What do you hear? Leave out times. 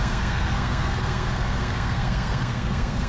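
Jelcz 043 bus's diesel engine running steadily while the bus drives at road speed, heard from inside the cab with tyre and road noise.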